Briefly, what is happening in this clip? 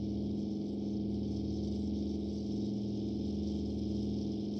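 Piston engine of a propeller fighter plane droning steadily in flight: one even low hum with a fast throb underneath.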